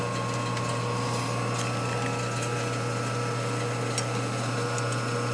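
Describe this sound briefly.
Metal lathe running with a steady low hum.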